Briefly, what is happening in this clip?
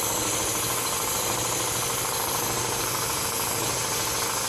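Richpeace large-area automatic sewing machine running: the sewing head stitching a framed quilted panel as the gantry carries it around, a steady mechanical whirr with a strong hiss.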